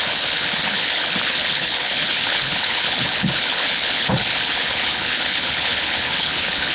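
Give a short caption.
Steady hiss of water running down a shallow mud-and-rock waterfall.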